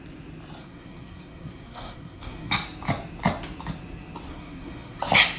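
Yorkshire terrier whimpering: three short whimpers about halfway through and a louder whine near the end.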